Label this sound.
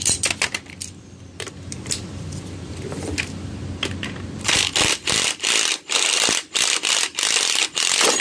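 impact wrench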